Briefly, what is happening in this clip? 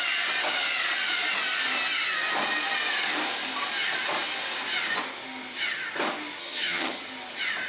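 LEGO Mindstorms motors and gears whirring with a wavering whine as the clock's seven-segment display turns its plastic segments over, with many sharp clicks as segments move and settle.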